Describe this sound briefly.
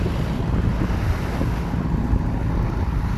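Wind buffeting the microphone and water rushing along the hull of a moving boat, with the boat's engine running underneath.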